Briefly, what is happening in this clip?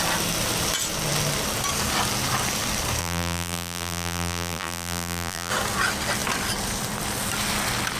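Egg batter and toppings sizzling steadily on a flat-top griddle, with metal spatulas scraping and tapping on the steel plate in short sharp clicks.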